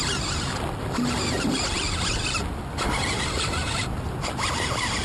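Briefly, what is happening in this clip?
Fishing reel being cranked to retrieve line, a rapid zipping clicking, with a few short knocks from the tackle and boat.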